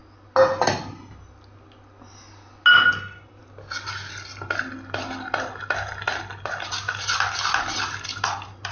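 A metal spoon clinks against a stainless steel bowl a few times, with one sharp ringing clink about two and a half seconds in. After that comes quick, steady stirring, the spoon scraping the bowl as it works wet dhokla batter.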